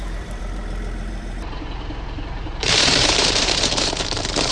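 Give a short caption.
A car tyre rolling over and crushing a series of objects, the first a block of dry instant noodles.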